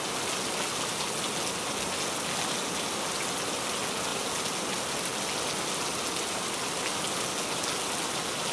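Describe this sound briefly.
Steady heavy rain: an even hiss made of many small drop splashes, with no letup.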